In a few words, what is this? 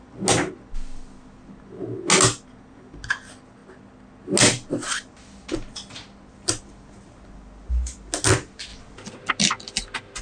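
magnet balls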